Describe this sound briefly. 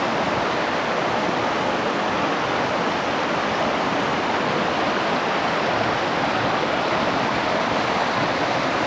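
Shallow rocky stream rushing and splashing over boulders in small rapids, a steady loud rush of water.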